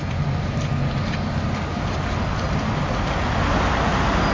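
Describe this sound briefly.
City street traffic: car engines and tyres passing on the road.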